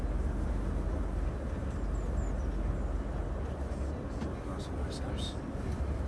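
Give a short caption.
Lorry cab interior while driving: a steady low rumble of the truck's diesel engine and road noise.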